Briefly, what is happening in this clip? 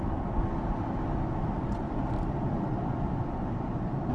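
Mercedes-AMG GLC 43 Coupé driving on a road: its 3.0-litre biturbo V6 runs under a steady wash of tyre and road noise.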